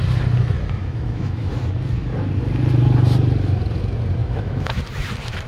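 Street traffic with a motor vehicle engine running close by. The engine hum grows louder about two and a half seconds in, then eases off.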